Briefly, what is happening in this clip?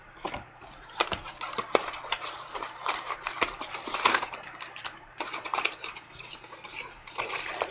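Sheet face-mask packets crinkling and clicking as they are handled and shuffled.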